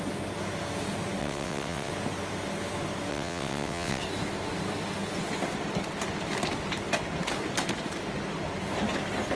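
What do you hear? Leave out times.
MST M300LC crawler excavator's diesel engine running steadily under hydraulic load while the bucket digs through broken rock.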